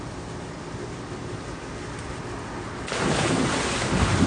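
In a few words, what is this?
water splash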